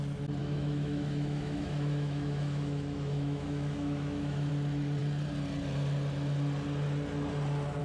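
Scag V-Ride stand-on mower's engine running steadily, with wind buffeting the microphone.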